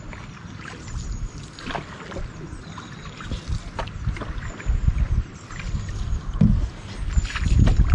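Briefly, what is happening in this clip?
Paddles dipping and pulling through river water from an open canoe, with scattered sharp knocks and splashes.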